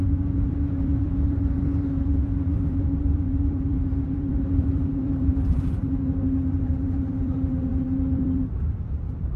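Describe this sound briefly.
Engine and road noise heard from inside a moving vehicle.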